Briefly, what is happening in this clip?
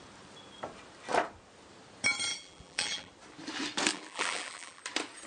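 Steel pallet nails and a nail-pulling bar clinking and knocking on concrete as nails are pried out and loose nails are gathered up by hand: a run of irregular sharp metallic clicks with duller handling knocks in between.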